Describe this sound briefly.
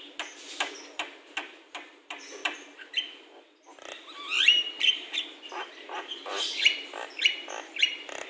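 Javan myna singing: a run of sharp, clicky notes.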